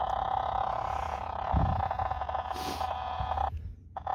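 Small speaker of a portable analog TV giving out a steady buzzing hiss of weak-signal sound while the antenna is being aimed. The sound cuts out for about half a second near the end as reception drops, then comes back. A couple of dull handling bumps in the middle.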